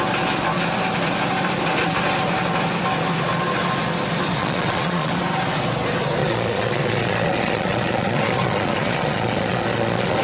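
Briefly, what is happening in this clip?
Small petrol engine running steadily, driving a coconut-husk shredder that grinds husk into coir fiber.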